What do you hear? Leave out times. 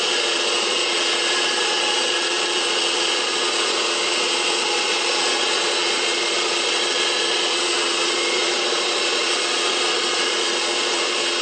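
Metal lathe running steadily while its cutting tool takes a turning pass along a bar held between the chuck and a live center, hand-fed by the carriage handwheel.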